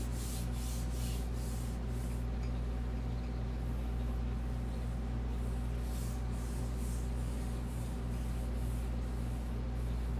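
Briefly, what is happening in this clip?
A hand rubbing a sheet of paper laid over a gel printing plate to transfer the print.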